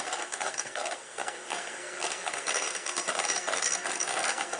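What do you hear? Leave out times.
Electric hand mixer running, its beaters whipping heavy cream in a stainless steel bowl and clicking against the bowl over and over.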